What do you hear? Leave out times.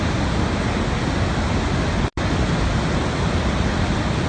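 Waterfall: a steady, full rush of falling water.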